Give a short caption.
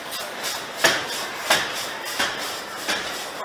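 Wooden roller coaster train rolling slowly through its station.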